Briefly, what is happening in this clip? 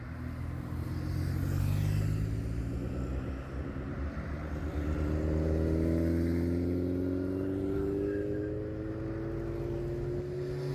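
Motorcycle engines passing one after another, accelerating out of a bend, their pitch rising again and again as they speed up.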